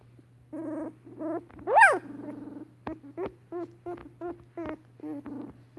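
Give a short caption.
Two-week-old Sheepadoodle puppies squirming together, grunting and squeaking.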